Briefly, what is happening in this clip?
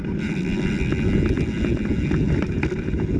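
Off-road vehicle engine running steadily under way over a rough dirt track, with many short knocks and rattles from the bumpy ground.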